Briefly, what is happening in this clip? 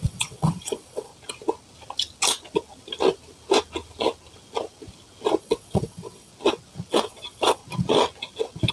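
Close-miked chewing of crispy fried chicken: irregular crisp crunches and wet chewing sounds.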